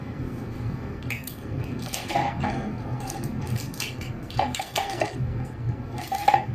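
Light clicks and clatters of small plastic toys (hollow balls and shape blocks stuck on a strip of clear tape) as a baby grabs and tugs at them. The clicks come in short clusters every second or so.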